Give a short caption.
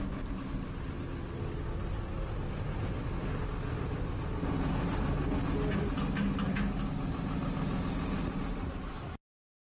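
A John Deere tractor's diesel engine running steadily.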